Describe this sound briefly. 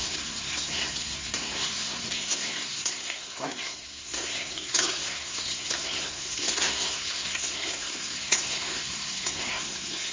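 Potato chunks sizzling as they shallow-fry and brown in mustard oil in a kadai, with a metal spatula scraping and knocking against the pan now and then as they are turned.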